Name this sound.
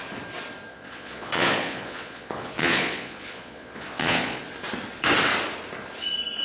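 strikes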